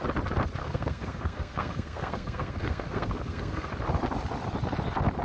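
Wind buffeting the microphone aboard a ferry: an uneven, gusty rushing with a low rumble underneath.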